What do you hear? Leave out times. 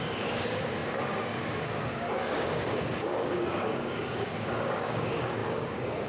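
Electric RC touring cars racing: several small motors whine at high pitch, rising and falling over and over as the cars accelerate and brake around the track. A few sharp knocks stand out.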